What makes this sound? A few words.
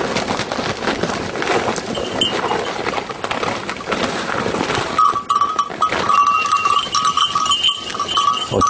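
dog bell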